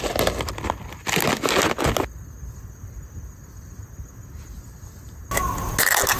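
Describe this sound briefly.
A drink can being handled and its ring-pull cracked open.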